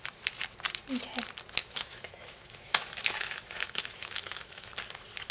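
Clear cellophane bag crinkling in the hands as a handmade tag is slid out of it: a quick, irregular string of crackles.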